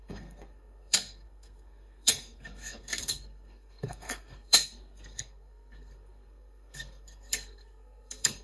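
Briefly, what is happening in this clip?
Small cut plates of 2 mm aluminium sheet being handled and set down, clicking and clinking against each other and a wooden board. The taps come irregularly, about a dozen in all, some sharp and bright.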